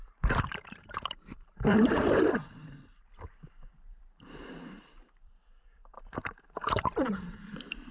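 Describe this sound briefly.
Water splashing and gurgling as a sunken bicycle is wrestled through shallow water, the camera dipping at the surface, with heavy breaths from the effort.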